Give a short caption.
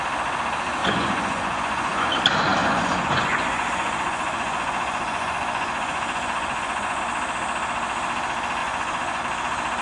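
Vacuum truck running steadily, its blower drawing spilled grain up a large suction hose: an even rushing noise with a few brief knocks.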